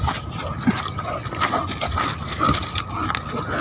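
Two leashed German Shepherds walking and pulling on a sandy dirt track: quiet, irregular scuffs and taps of paws and footsteps, with faint dog sounds.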